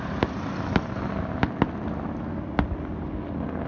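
Fireworks going off: about six sharp bangs at irregular intervals, two of them close together in the middle, over a steady low background noise.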